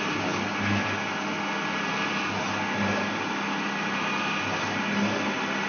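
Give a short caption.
CNC milling machine cutting a metal block with an end mill: a steady hum of the spindle and cutting noise, with a few brief louder bites as the cutter works.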